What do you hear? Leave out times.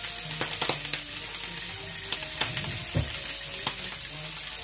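Whole mackerel sizzling and crackling in a stainless steel Saladmaster skillet, with scattered small clicks and scrapes of tongs and a spatula working the fish.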